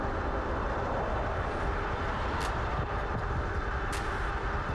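Steady wind buffeting on the microphone with tyre rumble from the Hiboy P6 electric bike's 4-inch fat tires on asphalt, riding on throttle alone at about 24 mph. A few faint sharp ticks come through.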